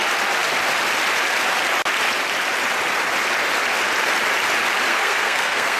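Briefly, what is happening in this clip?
Audience applause that breaks out at once and stays steady and loud throughout.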